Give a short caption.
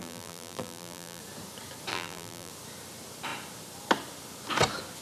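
Room tone broken by a handful of short, scattered clicks and light knocks.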